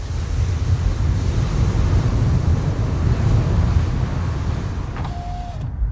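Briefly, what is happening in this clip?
Car interior at speed: a steady low road rumble.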